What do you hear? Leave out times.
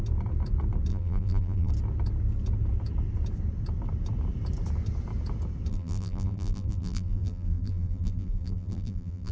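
Van driving on town roads, heard from inside the cabin: a steady low engine and road rumble.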